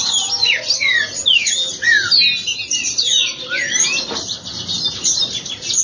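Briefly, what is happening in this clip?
Green-winged saltators (trinca-ferro) singing in dispute: a dense, unbroken chatter of quick, high, down-slurred chirps, many overlapping.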